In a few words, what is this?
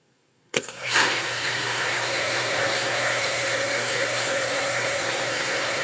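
pool pump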